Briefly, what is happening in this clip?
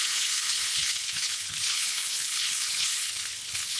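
Diced beef sizzling and frying in a small cast-iron pot while being stirred with a silicone spatula.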